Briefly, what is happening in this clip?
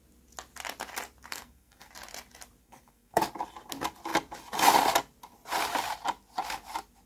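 Small plastic toy-house parts being handled and fitted together.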